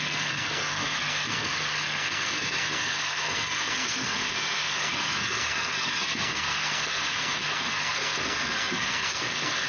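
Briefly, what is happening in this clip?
Automatic ball valve assembly machines running: a steady loud hiss over a low hum.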